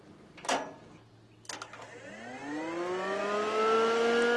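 10-inch electric engine-bay cooling fan switched on with a click, then its motor spinning up with a rising whine that levels off at a steady pitch.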